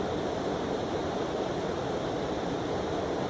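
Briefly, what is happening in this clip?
Creek water rushing steadily over shallow rocky riffles.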